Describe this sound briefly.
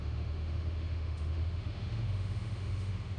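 Scania OmniDekka double-decker bus on the move, heard from inside the upper deck: a steady low diesel engine rumble with faint whining tones that rise and fall as it speeds up and slows.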